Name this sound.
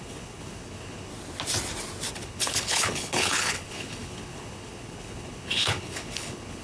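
paper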